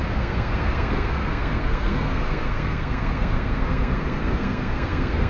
walking in the Songjiang Rd.., Traffic Sound, toward to Minzu E. Rd., Binaural recordings, Zoom H4n+ Soundman OKM II
Taipei City, Taiwan, 20 January, 14:35